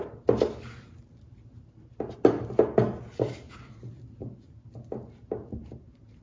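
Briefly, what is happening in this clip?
Spatula stirring and scraping a stiff flour-and-yeast pre-ferment against a mixing bowl: irregular knocks and scrapes in short clusters, with brief pauses between.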